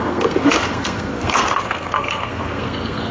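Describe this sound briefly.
Small objects clattering, knocking and scraping onto a wooden desk.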